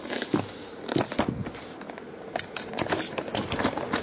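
Scattered light clicks and taps of hands working open a cardboard jersey display box.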